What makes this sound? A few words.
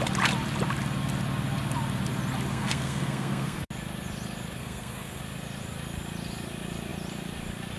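motor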